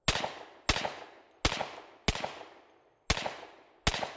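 Hi Point semi-automatic carbine fired six times at a steady, unhurried pace, about two-thirds of a second to a second between shots. Each report is followed by a short echo.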